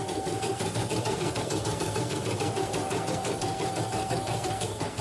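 CNY E900 portable embroidery machine stitching: a steady run of rapid, even needle strokes over a low hum. Its rotary hook was nicked by the needle and sanded smooth rather than replaced.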